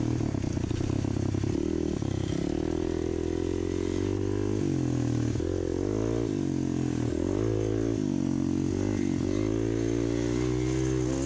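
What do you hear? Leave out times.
Kawasaki dirt bike engine heard from on the bike, revving up and dropping back over and over as the throttle is opened and closed through the gears.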